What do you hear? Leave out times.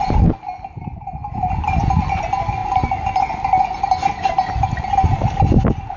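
A large flock of sheep moving past at close range, with a steady high ringing throughout and rumbling, brushing noise low down.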